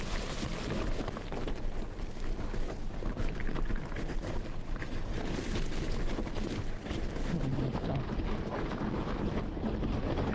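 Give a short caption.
Mountain bike rolling over loose rock and gravel: continuous crunching and clattering of the tyres and rattling of the bike, with wind rushing over the microphone.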